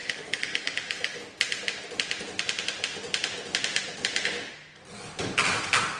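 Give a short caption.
1911 Underwood No.5 manual typewriter being typed on fast.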